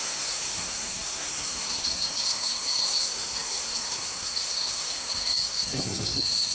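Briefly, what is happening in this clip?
Ocean surf washing against shoreline rocks, a steady rush that swells and eases.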